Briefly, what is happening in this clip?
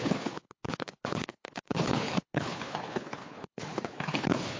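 Fireworks finale: many aerial shells bursting at once in a dense, continuous run of booms and crackling. The sound cuts out completely in short gaps again and again.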